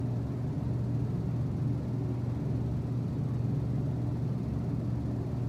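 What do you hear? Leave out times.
Steady low hum under a faint, even hiss: room tone, with nothing else happening.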